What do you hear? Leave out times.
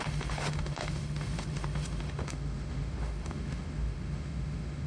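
Tape-wrapped paper squishy stuffed with cotton wool being squeezed by hand.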